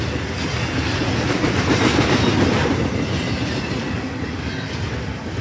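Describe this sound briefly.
Double-stack intermodal freight train rolling past at close range: steel wheels on the rail, a steady rumble with clicking over the joints.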